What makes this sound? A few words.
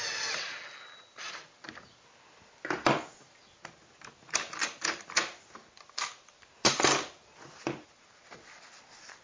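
cordless drill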